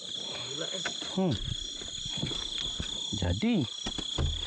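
Night chorus of crickets and other insects, a steady high trill with a faster pulsing trill above it, with frogs calling. Two short low grunts, about a second and a half and three and a half seconds in, and a dull knock shortly before the end.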